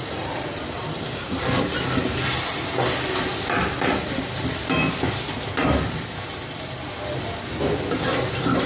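Tomatoes and onions sizzling in oil in a metal kadai while a spoon stirs them, the spoon knocking sharply against the pan about five times between three and six seconds in.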